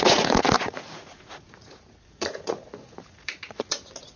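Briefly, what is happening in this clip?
Handling noise.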